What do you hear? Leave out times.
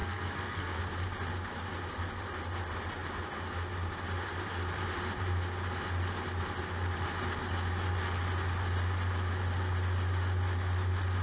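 A car driving at road speed: a steady low drone of engine and tyre noise.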